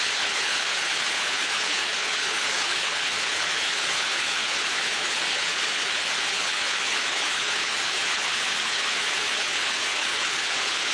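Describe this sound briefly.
Loud, steady rush of air through the open bomb bay of a B-17 bomber in flight, over the low drone of its radial engines.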